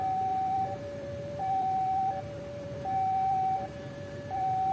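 Railway level crossing warning alarm sounding a repeating two-tone high-low signal, each tone held for about three quarters of a second, as a train approaches. A steady low rumble sits underneath.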